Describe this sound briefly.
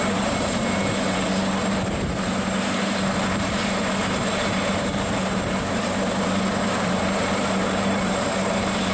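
AgustaWestland AW139 helicopter running on the ground before lift-off, its twin turboshaft engines and main rotor turning at a steady speed. Steady high whistling tones from the turbines sit over the rotor and engine noise, with no change in pitch.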